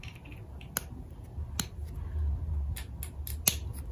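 Small metal nippers snipping plastic toy pieces off a moulded plastic runner: sharp clicks, about one a second at first, then a quicker run of four near the end, over a low steady hum.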